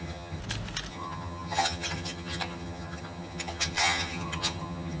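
Light plastic clicks and handling noise from a toy drone's remote controller, then a single sharp snap about four seconds in as the controller's plastic battery cover unclips.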